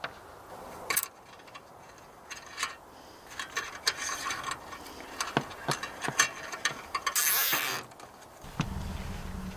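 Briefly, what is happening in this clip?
Plastic zip ties being pulled tight around solar-panel cables.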